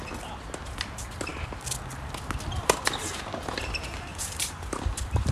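Tennis racket strikes on the ball during a rally, heard as a few sharp pops several seconds apart: a serve right at the start, then more hits about three and five seconds in.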